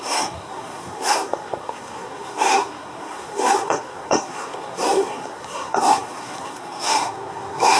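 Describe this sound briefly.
Hard, forceful breathing of a man working two 24 kg kettlebells in a continuous complex.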